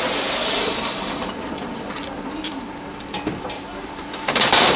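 Handling noise on a computer assembly line: light clicks and knocks of parts, then a loud clatter near the end as a computer case part is set down at the bench.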